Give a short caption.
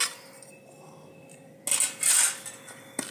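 Earthenware pot and kitchen utensils being handled on a cloth.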